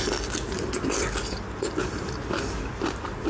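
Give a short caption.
Close-miked biting and chewing of crisp spicy napa cabbage: a dense run of wet crunches throughout.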